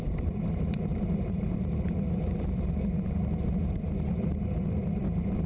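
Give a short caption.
Loud wind buffeting on the camera microphone and bicycle tyres rumbling on asphalt while riding along a road.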